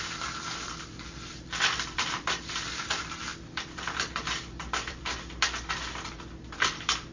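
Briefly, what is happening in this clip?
Caramel rice crisps crushed and crumbled between the hands, with crumbs dropping into a plastic tray.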